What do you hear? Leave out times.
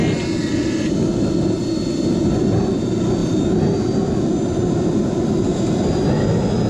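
Small turbojet gas generator of a homemade turboshaft engine running on a test stand.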